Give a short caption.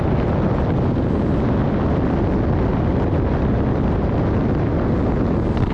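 Steady wind noise rushing over an action camera's microphone while riding a mountain bike at speed.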